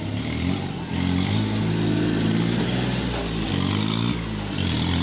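An engine running and being revved up and down, with a loud hissing rush about three and a half seconds in.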